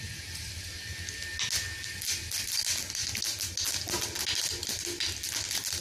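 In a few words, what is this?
frying mustard seeds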